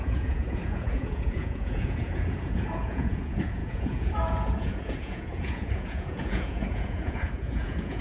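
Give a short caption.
Long freight train of empty grain hopper cars rolling past, with a steady rumble and wheels clicking over rail joints. Short horn blasts come from the EMD GT22CW locomotive up ahead.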